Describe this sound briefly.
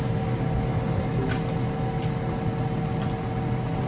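Steady fan hum of a running kitchen appliance.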